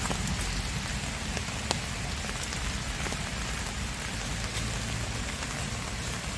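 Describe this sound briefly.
Steady rain falling on garden foliage, with a low rumble underneath.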